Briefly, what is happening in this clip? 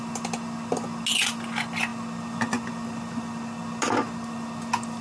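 Glass jars and a metal ladle clinking and knocking against a stainless steel stockpot, with water dripping.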